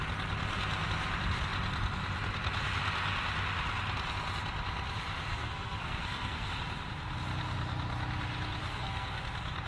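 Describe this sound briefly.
John Deere farm tractor engine running steadily under load while pulling a plow through the soil.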